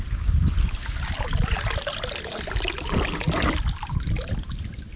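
Wet plastic litter being lifted out of shallow lagoon water and handled over a plastic collection bag: crinkling plastic and dripping water, with low bumps and knocks. The crinkling thickens about one and a half seconds in and cuts off sharply a little before the end.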